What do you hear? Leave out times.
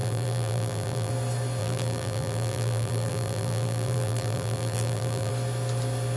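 Steady low electrical hum.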